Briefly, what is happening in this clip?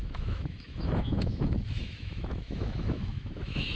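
Wind rumbling steadily on the microphone.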